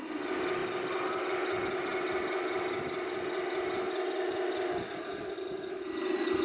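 Tamiya 1/16 full-option radio-controlled Tiger I tank driving and turning: a steady mechanical running drone from its drive motors, gearbox and sound unit's engine noise, a little louder near the end.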